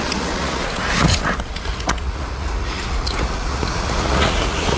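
Scuffs and knocks of shoes, hands and gear against granite as someone clambers down a narrow rock gully, over a steady low outdoor rumble. The sharpest knock comes about a second in.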